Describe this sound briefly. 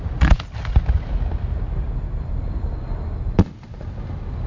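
Aerial fireworks shells bursting in a show.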